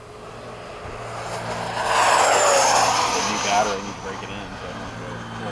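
Electric ducted-fan RC model jet making a low, fast pass: its whooshing whine swells over about two seconds, peaks between one and a half and two and a half seconds in with a drop in pitch as it goes by, then fades away.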